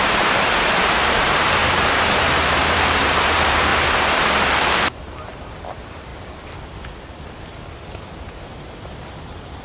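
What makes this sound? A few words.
forest ambience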